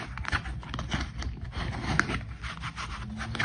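Packaging of a small boxed powder compact crinkling and tearing as it is opened with one hand, with faint rustles and small scattered clicks.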